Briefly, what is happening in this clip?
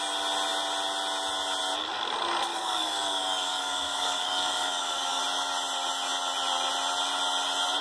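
Cordless angle grinder running steadily while grinding down a pipe fitting, its motor whine sagging in pitch and recovering several times as the disc bites into the part.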